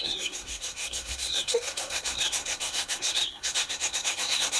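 Hacksaw blade sawing through a rooster's spur in fast, even back-and-forth strokes, a rasping rub on each pass, with a brief pause about three and a half seconds in.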